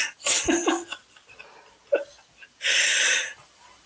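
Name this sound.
laughter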